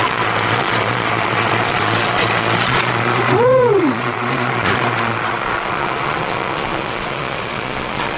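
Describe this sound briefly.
Automatic wire-stripping machine running as thick 500 MCM copper cable is fed through it: a steady mechanical hum with noise.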